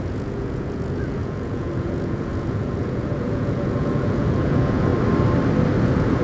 Mimet, France - sous le pylone
7 May 2017, ~09:00